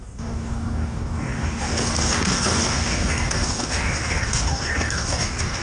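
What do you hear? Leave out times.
A crowd of brown pelicans jostling on the water beside a boat: water splashing and sloshing, with scattered sharp clicks.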